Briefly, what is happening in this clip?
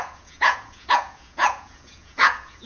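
Pekingese puppies giving play barks during rough play.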